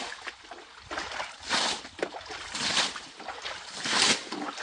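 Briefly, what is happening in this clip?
Muddy pond water being bailed out with a plastic basin.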